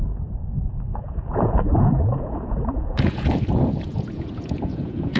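A KastKing Crixus baitcasting reel on a rod dunked in salt water and lifted back out, with water splashing and dripping off it. The sound turns brighter and hissier about three seconds in, and there is a sharp click near the end.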